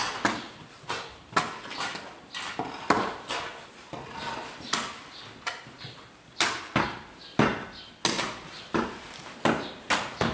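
Repeated sharp knocks or blows at an irregular pace, roughly one to two a second, each dying away quickly.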